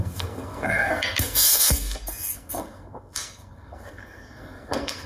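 Scattered clicks and knocks of metal hand tools working on a motorcycle front fork, the sharpest two a half second apart about one and a half seconds in, with a brief high scrape between them.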